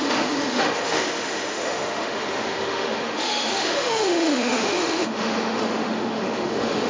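Truck assembly-line machinery and power tools running: a dense mechanical whirr with scattered clicks, and a whine that winds down in pitch near the middle.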